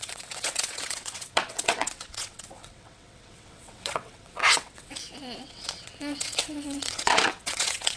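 Small clear plastic wrapper crinkling in irregular sharp crackles as it is handled and snipped open with scissors.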